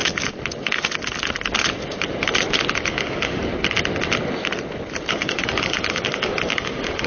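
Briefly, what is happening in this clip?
Mountain bike riding fast down a dirt trail.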